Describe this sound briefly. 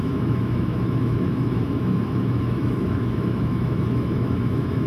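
A steady mechanical drone with a constant low hum and a faint steady whine, unchanging throughout.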